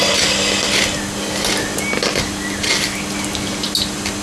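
Sharp knife slicing around the ribs of a red cod on a wooden cutting board: faint scattered scrapes and clicks of the blade on flesh and bone, over a steady low hum.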